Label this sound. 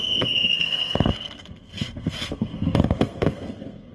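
firework cake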